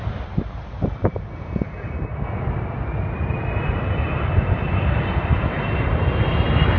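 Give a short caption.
TAP Airbus A330 airliner on final approach flying low past.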